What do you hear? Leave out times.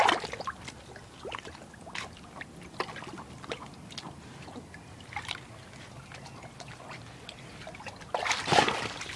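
Two dogs splashing and sloshing the water of a paddling pool as they fish for stones, with trickling and dripping throughout.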